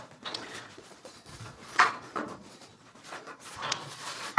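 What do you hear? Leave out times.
Irregular knocks, clanks and scuffs of boots and hands against a metal scaffold as a person climbs down through its platforms, about eight separate hits.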